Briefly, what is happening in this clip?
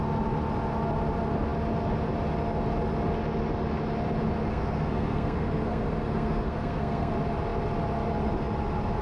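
Can-Am Renegade 1000 ATV's V-twin engine running while riding.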